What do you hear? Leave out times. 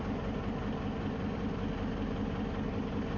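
Twin MAN 800 marine diesel engines starting and running in a yacht's engine room.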